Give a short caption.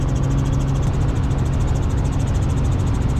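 Robinson R66 helicopter in flight, heard from inside the cabin: a steady, loud drone of the turbine engine and rotors with a low hum underneath.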